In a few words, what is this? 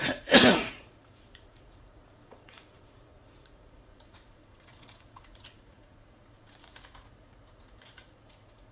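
cough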